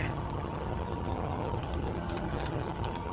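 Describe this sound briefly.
City bus running, heard from inside the passenger cabin: a steady low rumble with a faint high whine.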